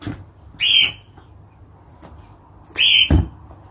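Two short, high-pitched whistle blasts about two seconds apart, the second followed at once by a dull thump.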